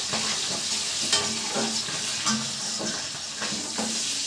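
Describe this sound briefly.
Whole boiled eggs sizzling in hot oil in a metal kadai, with the scrapes and clicks of a metal spatula as they are turned against the pan.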